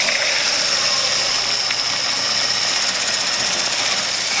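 Braun hand blender with a whisk attachment switched on and running at a steady high whine as it whips egg whites into meringue.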